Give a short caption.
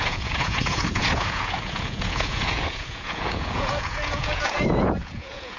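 Mountain bike descending a rocky dirt trail: steady wind rumble on the camera microphone, with the crunch of tyres on loose gravel and many clicks and knocks as the bike rattles over stones.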